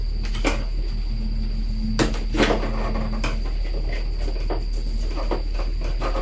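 A few sharp plastic clicks and knocks, the loudest about one and a half to two and a half seconds in, then lighter ticks, as the plastic cowl panel at the base of a 2001 Ford Mustang GT's windshield is handled.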